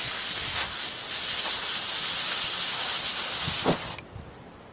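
A fuse hissing steadily as it burns down into a pile of black powder. Near the end the powder ignites all at once with a single sharp pop, and the hiss stops and dies away.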